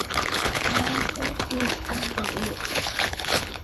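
Foil-lined plastic snack bag crinkling as it is handled and pulled open, a dense run of crackles throughout.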